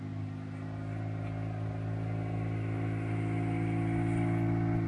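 A boat's motor running at a steady speed, holding one even drone that grows slowly louder.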